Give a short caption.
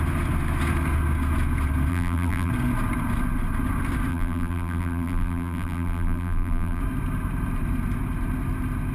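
Dune buggy's 2180cc air-cooled VW flat-four engine run hard down a quarter-mile drag strip, heard from the open cockpit under a heavy rush of noise.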